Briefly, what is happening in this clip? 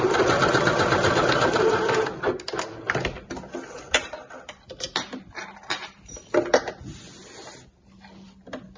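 Electric domestic sewing machine stitching through cotton fabric and webbing tape.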